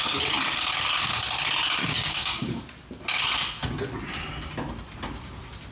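Hand-cranked ratchet winch of a compound-bow draw board clicking rapidly for about three seconds, then a second short burst about a second later, followed by faint ticks. The crank is being worked while the bow's draw weight is measured.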